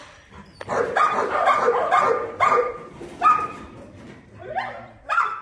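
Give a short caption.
Dogs barking in quick, repeated barks.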